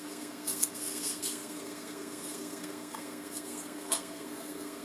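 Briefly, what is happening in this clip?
Paper rustling and crinkling as small paper die cuts and scraps are handled.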